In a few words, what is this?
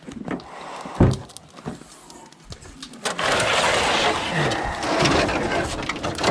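firewood handling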